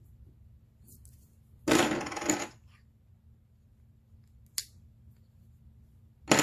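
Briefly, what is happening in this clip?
Thick poker-chip-style game tokens clacking against one another as they are moved one at a time through a stack held in the hand.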